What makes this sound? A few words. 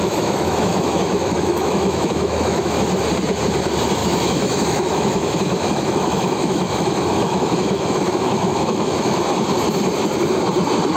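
train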